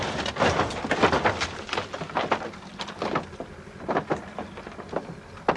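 Car body crashing over onto its side during a stunt roll: metal crunching and scraping on the ground at the start, thinning out into scattered knocks and clinks as the wreck settles over the next few seconds.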